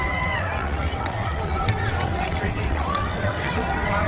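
Outdoor crowd chatter: many people talking at once, with no one voice standing out, over a steady low rumble.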